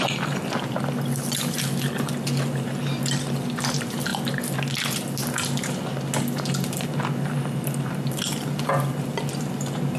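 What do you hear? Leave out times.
Eating sounds: a metal spoon clicking and scraping on a plate, and toast topped with stir-fried pork and mashed potatoes being bitten and chewed. Many small sharp clicks scattered throughout, over a low steady hum.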